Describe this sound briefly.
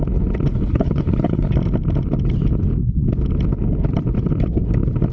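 Wind buffeting the camera microphone while a loaded bikepacking bike rattles and clatters down a rough, rocky singletrack, with a steady run of small knocks.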